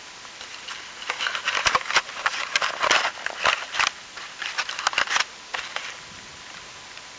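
Handling noise from a small camera being adjusted by hand: a run of scrapes, rubs and clicks close to its microphone for a few seconds, over a steady hiss.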